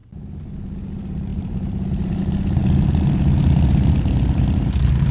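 Motorcycle engine running steadily, growing louder over the first three seconds and then holding.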